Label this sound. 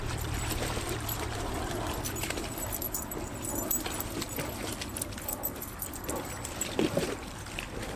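dog splashing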